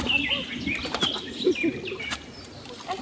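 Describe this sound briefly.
Wet mud being dug and worked with a shovel in shallow pond water.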